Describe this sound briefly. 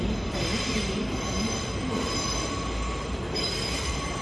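DB ICE high-speed train moving slowly through the station on curved track, a steady rumble with high-pitched wheel squeal coming and going.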